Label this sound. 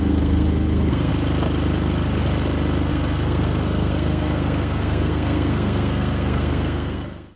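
outboard motor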